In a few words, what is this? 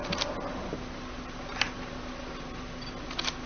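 camera shutter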